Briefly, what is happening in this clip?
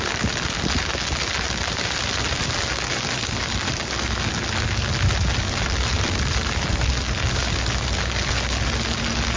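Steady outdoor hiss of falling snow in a snowstorm, with wind rumbling on the microphone, the rumble swelling and easing.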